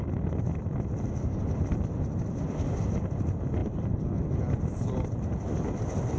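Airflow buffeting the camera microphone during a parachute descent under an open canopy: a steady, loud, low rumble of wind noise.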